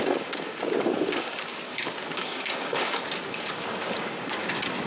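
Wind buffeting the microphone over open water, with a steady rush of water and irregular sharp clicks and knocks scattered throughout. There are muffled low thuds near the start.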